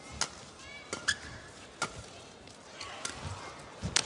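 Badminton rally: several sharp racket-on-shuttlecock hits about a second apart, with shoes squeaking on the court mat. Crowd noise swells near the end.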